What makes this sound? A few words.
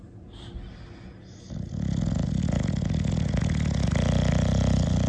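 dog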